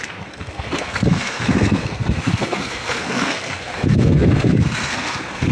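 Sea water splashing and sloshing around a man swimming in the sea, with wind buffeting the microphone.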